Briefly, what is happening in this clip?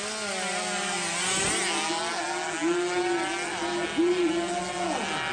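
Two-stroke 116 cc underbone drag motorcycles revving hard through the gears, the engine pitch climbing and dropping back again several times at the shifts.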